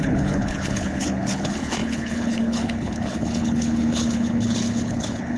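Slow, uneven footsteps of several people crunching and scuffing over rock and dry leaves on a steep slope, as two men help an injured man with a broken leg walk down. A steady low hum sounds under the steps.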